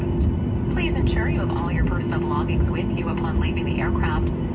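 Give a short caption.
Cabin noise of a Boeing 737 MAX 8 taxiing after landing: a steady rumble with a constant low hum from its CFM LEAP-1B engines at idle.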